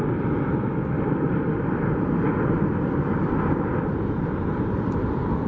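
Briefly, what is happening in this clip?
Boeing 777-200 twin jet engines at takeoff thrust, a loud steady roar as the airliner lifts off and climbs away.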